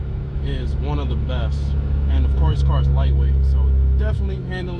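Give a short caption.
Honda Civic Si's 2.0-litre K20 four-cylinder engine droning steadily while cruising, heard inside the cabin.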